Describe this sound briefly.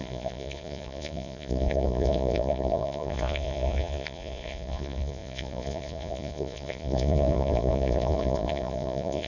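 Muffled underwater sound picked up through a dive camera's housing.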